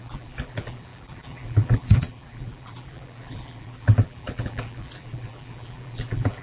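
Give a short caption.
Computer keyboard and mouse clicks as text is entered and edited: irregular single taps scattered throughout.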